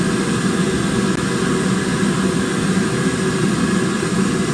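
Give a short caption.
BR Standard Class 5 steam locomotive 73156 on the move, a steady rushing running noise with no distinct exhaust beats.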